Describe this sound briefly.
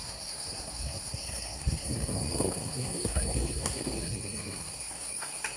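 A steady, high-pitched insect chorus of several shrill tones, heard throughout.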